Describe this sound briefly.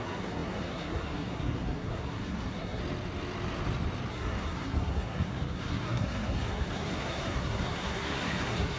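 John Deere 5085E tractor's four-cylinder turbo diesel engine running as the tractor drives on gravel.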